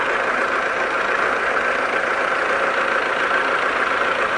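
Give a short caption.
Self-propelled hay mower's engine idling steadily while the machine stands.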